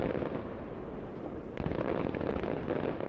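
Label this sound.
fireworks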